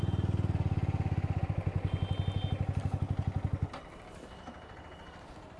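Yamaha R15M's single-cylinder engine idling with a steady low pulsing, then switched off about three and a half seconds in, cutting out abruptly.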